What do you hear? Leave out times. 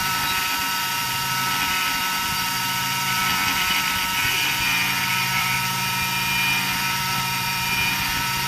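300 W spindle of a homemade CNC router running with a steady high whine while its 3 mm flat end mill cuts a 1 mm deep groove in wood, with a rasping hiss from the cut.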